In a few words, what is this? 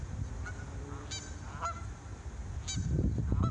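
goose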